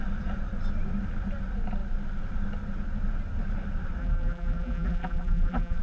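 Steady rumbling noise of a sailboat underway in choppy water: wind buffeting the microphone over water rushing along the hull.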